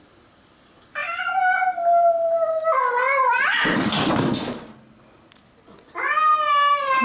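Cats caterwauling in a territorial standoff: a long wavering yowl starting about a second in, a short, loud, harsh noisy outburst around the middle as the house cat lunges and paws at the glass, then after a pause a second long wavering yowl near the end.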